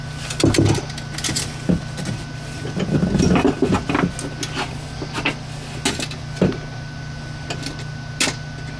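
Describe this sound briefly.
Handling noise of a copper pipe, a tape measure and a marker pen on a table: scattered clicks, taps and short rattles, a few of them louder, over a steady low hum.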